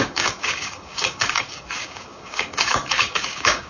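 A deck of tarot cards being shuffled by hand: an irregular run of short, crisp card flicks and taps.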